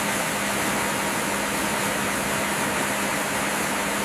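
Steady machinery hum under an even rushing hiss, unchanging throughout, typical of industrial pumping equipment.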